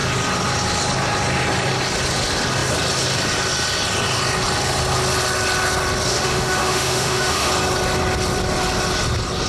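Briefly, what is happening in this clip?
BNSF diesel freight locomotives and double-stack container cars rolling past on a curve. There is a steady engine drone, continuous wheel-on-rail noise and thin held squealing tones.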